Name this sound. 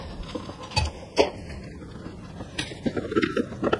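wire handling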